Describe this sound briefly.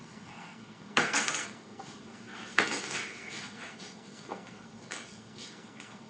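Small hard plastic toys clattering on a ceramic tile floor.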